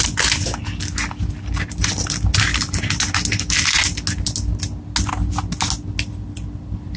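A sticker sheet and its paper and cardboard backing being handled on a table: an irregular string of short crackles, taps and crinkles, with a longer rustle about four seconds in.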